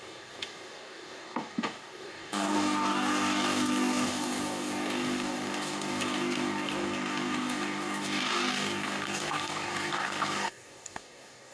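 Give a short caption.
Bosch Tassimo pod coffee machine brewing.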